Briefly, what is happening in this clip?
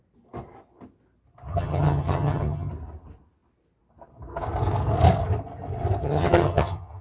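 A plastic toy car being pushed along by hand. A few light clicks and knocks come first.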